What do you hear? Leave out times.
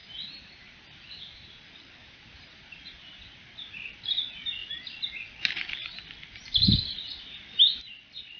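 Songbirds chirping and calling in woodland, many short high chirps and phrases overlapping.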